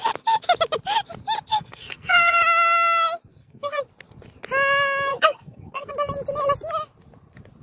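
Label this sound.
child voice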